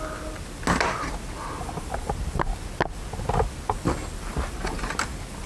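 A clear plastic blister pack holding RAM modules is handled and pried at, giving scattered sharp plastic clicks and crackles, about seven in all.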